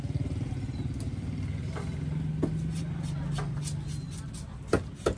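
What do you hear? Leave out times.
Knife working through a large tuna on a wooden chopping block: light scrapes and clicks of the blade.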